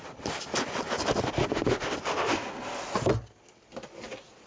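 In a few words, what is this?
cardboard box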